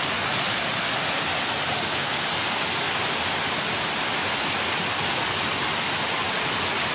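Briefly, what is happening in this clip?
Mountain stream rushing over rocks and down a small cascade: a steady wash of water noise.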